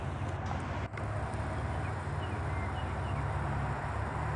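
Steady low motor-like hum, as of a distant engine, under faint outdoor background noise, with a few faint short high chirps about halfway through.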